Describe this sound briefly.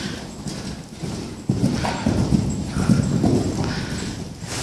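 Hoofbeats of horses cantering loose over the soft sand footing of an indoor riding arena.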